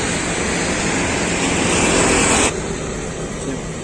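Steady rushing outdoor background noise that drops suddenly to a quieter hiss about two seconds in.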